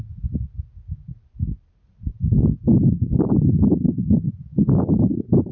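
Wind buffeting the microphone in gusts: an irregular low rumble that drops out briefly about one and a half seconds in, then returns stronger.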